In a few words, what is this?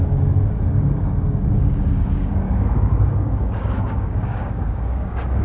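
car engine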